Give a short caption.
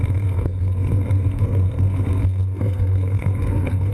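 Loud, steady low rumble of riding a bicycle along a concrete sidewalk, picked up by a GoPro Hero 2 clamped to the seat post: wind and road vibration through the camera housing.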